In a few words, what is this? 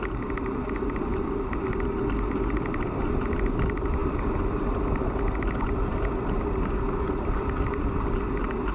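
bicycle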